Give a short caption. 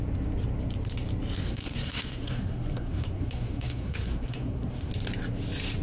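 Paper cards and a paper tag rustling and sliding against a small paper envelope as they are handled and tucked into its pockets, in short scattered rustles with a few longer slides.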